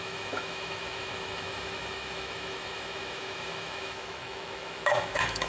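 Steady electrical hum of an induction cooktop heating oil in a pan. Near the end come a few sharp knocks of a wooden spatula against the nonstick pan.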